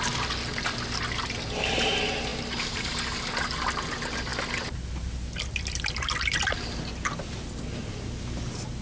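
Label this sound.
water drip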